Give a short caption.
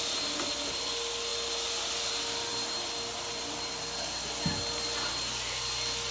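Bissell PowerForce Helix bagless upright vacuum cleaner running steadily while pushed over carpet: a steady whine over a rushing hiss.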